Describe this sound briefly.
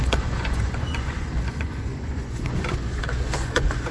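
Car driving slowly on a rough road, heard from inside the cabin.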